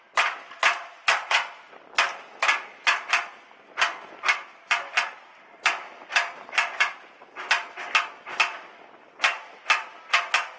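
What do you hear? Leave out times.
Loud, regular banging.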